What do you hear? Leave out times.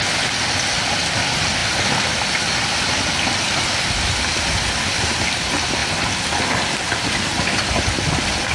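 Hail mixed with heavy rain pelting pavement: a dense, steady patter of small impacts.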